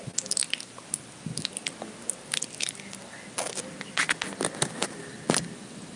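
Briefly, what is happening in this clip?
Teeth nibbling and clicking on a wired earphone cable close to its inline microphone.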